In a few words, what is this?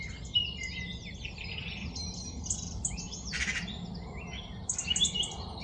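songbirds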